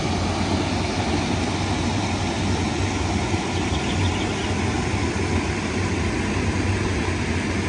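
Steady rush of creek water flowing over a small weir.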